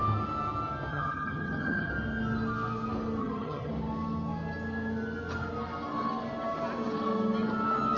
Ein studentisches Orchesters stimmt seine Instrumente. Es klingt.
Berlin, Deutschland, European Union